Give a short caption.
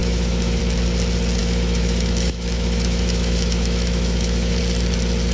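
Stick-welding arc with a 7018 electrode crackling and sizzling steadily on steel, over a steady low hum.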